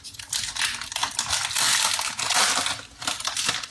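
Foil booster-pack wrapper crinkling in the hands, then Pokémon trading cards being pulled out and flicked through. It makes an irregular run of crisp clicks and rustles, loudest about two seconds in.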